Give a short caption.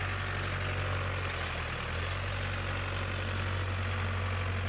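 Ford diesel engine of a 1996 Ford 555D backhoe running, its speed rising and falling.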